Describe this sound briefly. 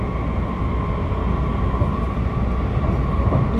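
Keisei Skyliner train running at speed, heard from inside the passenger car.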